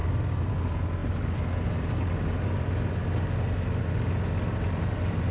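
The engine of a vehicle running steadily while it drives slowly across a grass field, a constant low hum with no change in pace.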